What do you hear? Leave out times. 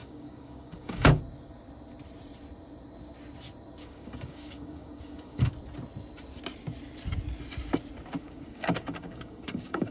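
Handling noises in a small camper interior: a run of knocks, clicks and clatters as bedding is thrown down and cosmetic bottles and jars are taken from a drawer.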